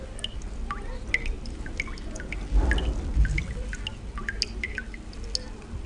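Water dripping in irregular drops, several a second, with a low rumble swelling briefly about two and a half seconds in.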